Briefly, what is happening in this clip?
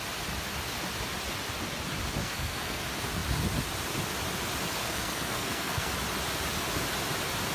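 Rushing of a flash flood's front, a surge of muddy water pushing logs and branches down a dry wash.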